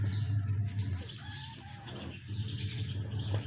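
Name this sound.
birds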